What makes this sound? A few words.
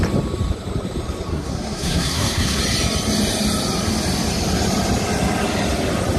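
reversing alarm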